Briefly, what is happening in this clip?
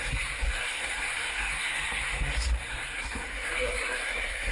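Onboard sound of a go-kart racing on an indoor track.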